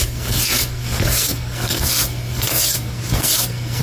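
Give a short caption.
Wire-mesh grill grate being scrubbed with a wet sponge on concrete.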